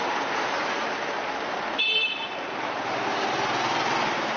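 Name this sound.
road traffic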